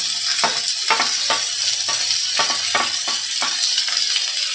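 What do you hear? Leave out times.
Chopped potatoes, onions and green chillies sizzling as they hit hot oil in a non-stick kadhai. A wooden spatula scrapes and taps repeatedly as it pushes them off a steel plate and stirs them.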